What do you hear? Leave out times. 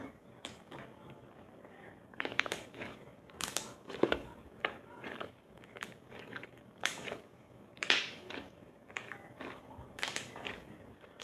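Slime being squeezed and worked by hand, making irregular sharp pops, clicks and crackles.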